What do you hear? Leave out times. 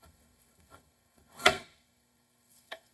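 Steel grinder plate and bolt being handled and fitted onto the belt grinder's aluminium tool arm: a few light clicks and knocks.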